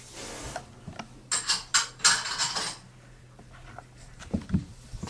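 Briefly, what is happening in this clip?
Two kittens play-fighting on a floor mat.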